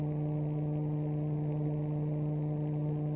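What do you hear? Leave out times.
Steady electrical hum: a low tone with a few higher overtones, unchanging in pitch and level.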